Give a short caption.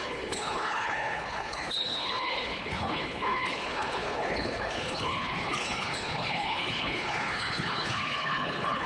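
Voices of spectators and players calling out across an echoing school gym during a basketball game, with a basketball bouncing on the court.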